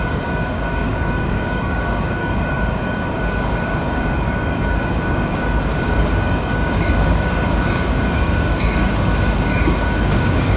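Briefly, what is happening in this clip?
Three Union Pacific diesel locomotives running light, with no cars behind them, approach and pass. Their engine rumble and wheel noise grow steadily louder through the first two-thirds.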